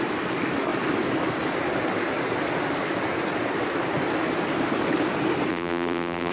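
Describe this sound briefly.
Spring water gushing strongly out of a rocky bank and rushing over stones.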